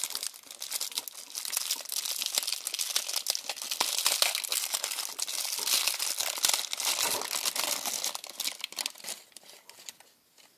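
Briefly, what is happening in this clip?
Plastic wrapping of a pork pie being crinkled and torn open. It starts as scattered crackles and builds into dense, near-continuous crinkling for most of the stretch.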